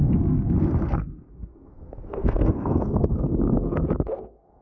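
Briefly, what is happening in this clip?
Loud rushing and splashing of whitewater over a kayak-mounted action camera, with water washing across the microphone.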